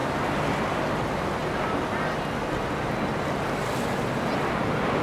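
Steady rush of water with the low running of boat engines, and wind buffeting the microphone.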